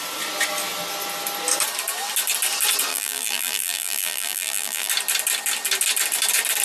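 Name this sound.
hand tool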